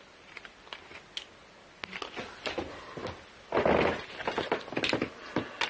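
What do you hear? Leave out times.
Pet rabbit playing and scuffling: irregular rustles, scratches and small clicks.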